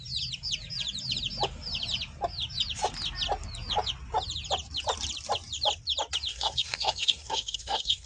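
Aseel chicks peeping: rapid, repeated high chirps, each falling in pitch, several a second without a break.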